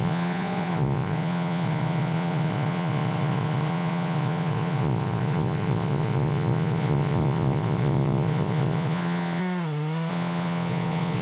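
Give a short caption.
Two-stroke chainsaw running at high revs while cutting into the base of a large tree, its engine note dipping and recovering again and again as it cuts.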